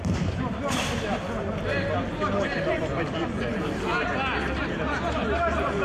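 A futsal ball kicked hard with a sharp crack, followed less than a second later by a second impact; players shouting across the pitch.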